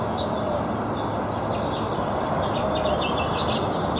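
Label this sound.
birds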